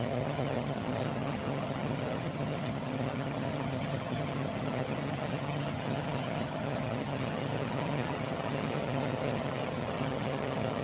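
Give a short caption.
Lake outflow water rushing and churning over a concrete spillway, a steady loud roar with a constant low hum running under it.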